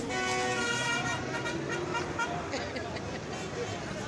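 A car horn sounds steadily for about two seconds near the start amid street traffic, with people talking.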